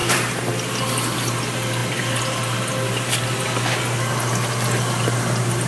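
Aquarium equipment running: a steady low hum with faint trickling and dripping of water and a few small ticks.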